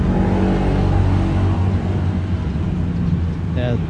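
Road traffic: a motor vehicle's engine humming as it passes, strongest in the first two seconds and easing after.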